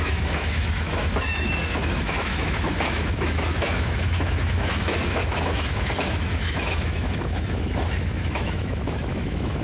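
Passenger train running over the tracks, heard from inside a coach: a steady low rumble of the wheels with clicking as they cross rail joints and points, and a faint brief wheel squeal about one and a half seconds in.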